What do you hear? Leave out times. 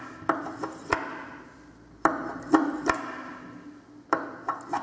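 Bar magnet tapped down and stroked along a straightened steel paperclip wire lying on a tabletop to magnetise it: about a dozen taps, each with a short scrape.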